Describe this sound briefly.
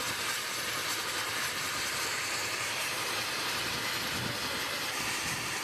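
A helicopter running: a steady engine-and-rotor noise with a faint whine.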